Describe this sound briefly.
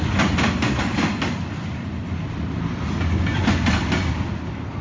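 Union Pacific double-stack container train's cars rolling past: a steady rumble of wheels on rail.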